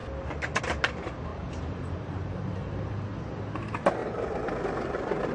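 Skateboard wheels rolling on stone paving, a steady rumble with a few sharp clicks of the board around half a second in and a louder knock about three and a half seconds in.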